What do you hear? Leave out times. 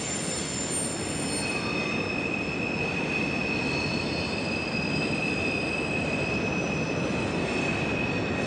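Freight train of covered hoppers and tank cars rolling past, its wheels squealing in several high, shifting tones over a steady rolling rumble.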